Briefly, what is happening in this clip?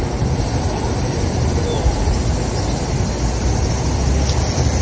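Steady chirring of insects over a low wind rumble.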